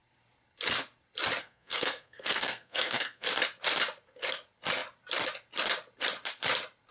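3D-printed single-cylinder four-stroke engine, fed from a gas torch and fired by a sparker, giving sharp pops about two a second, starting about half a second in, without catching and running.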